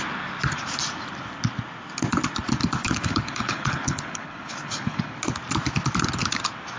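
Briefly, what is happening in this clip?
Typing on a computer keyboard in a few quick bursts of keystrokes with short pauses between them.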